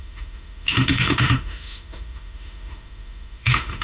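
Computer keyboard typing: a quick run of keystrokes about a second in, then another short run near the end, with quiet in between.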